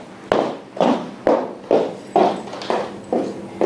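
Footsteps of someone walking briskly on a hard floor in hard-soled shoes: sharp clicking steps, about two a second.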